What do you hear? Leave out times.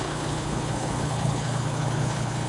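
Forklift running steadily while it carries a vacuum lifter holding a sheet.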